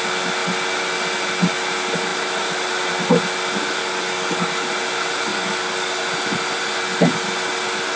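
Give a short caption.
Vacuum cleaner running steadily, a constant hum with a few sharp knocks.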